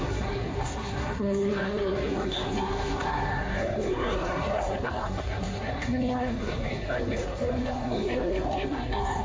maybachufer, competing sounds - harpist & coffee2go
07.10.2008 12:15
today (market day) this place is occupied by a poor harpist. it's sunny, people are sitting around, having coffee and juice from the stand aside.
Berlin, 7 October 2008, ~12:00